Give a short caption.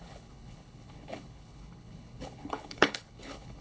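White fluffy butter slime squeezed and kneaded in the hands, giving irregular crackling pops.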